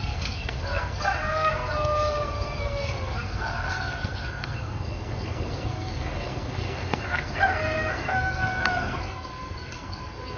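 Roosters crowing: long, drawn-out crows that sag slightly in pitch, one about one and a half seconds in and another about seven and a half seconds in, over a low rumble that fades near the end.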